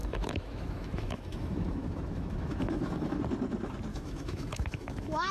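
Heavy rain drumming on a car's roof and windows, heard from inside the cabin as a steady patter, with a few sharp taps scattered through it.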